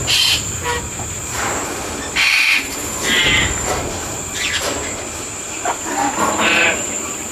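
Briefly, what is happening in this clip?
Eclectus parrots giving a handful of short calls and chirps, scattered through.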